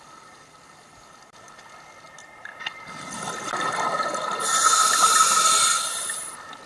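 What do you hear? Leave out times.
Scuba diver breathing through a regulator underwater.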